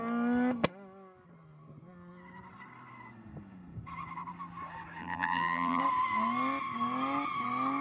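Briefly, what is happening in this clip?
Rally car engines revving hard and easing off around a tight course, the pitch climbing and falling again and again with each gear change and lift, with tyres squealing at times.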